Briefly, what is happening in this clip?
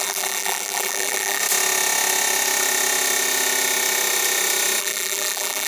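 Hydraulic press running with a steady, slightly pulsing hum as its ram crushes a motorcycle helmet.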